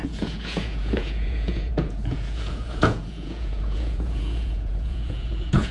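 Cardboard figure boxes being handled and set down on a table: a sharp knock just after the start, then several lighter knocks and rustles, and another knock near the end, over a low steady hum.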